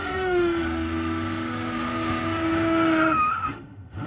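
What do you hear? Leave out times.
A car or truck engine revving hard during a burnout, the pitch climbing and falling in repeated pulls over the squeal of spinning tyres.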